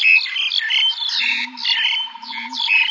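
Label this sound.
animal calls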